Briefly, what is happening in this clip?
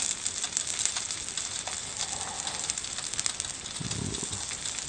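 Thawed nori-topped chicken karaage sizzling softly on an electric hot plate: a steady hiss with faint scattered crackles.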